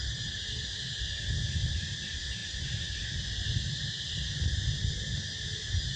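Steady forest insect chorus, a continuous high-pitched buzzing that never breaks, over a low uneven rumble.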